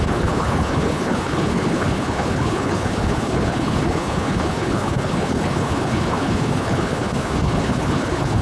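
Small spring-fed headwater creek flowing shallow over stones, a steady even rush of water, with a brief low bump a little past halfway.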